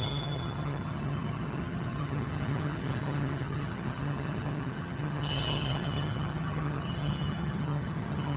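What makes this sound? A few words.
traffic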